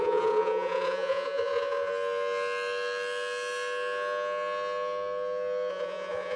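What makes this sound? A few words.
warning siren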